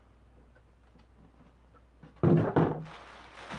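Cardboard shipping box being handled, faint at first, then a sudden thump with a short rattle of knocks near the end as the box is moved.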